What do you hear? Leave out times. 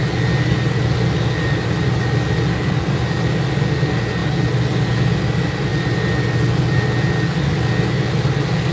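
Steady machine drone with a low hum and a thin, constant high whine, from the running equipment of a mobile grooming van.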